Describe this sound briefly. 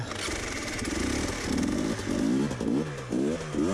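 KTM dirt bike engine revving hard in three long bursts, the pitch rising and falling as the throttle is worked, and settling to a lower steady run between bursts. The bike is struggling up a rocky ledge and getting stuck.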